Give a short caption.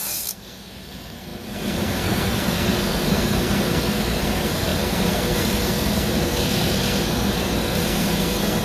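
Bench grinder running with a steel blade pressed against its abrasive wheel: a steady hissing grind over the motor's hum.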